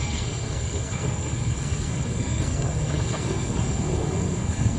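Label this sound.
rooster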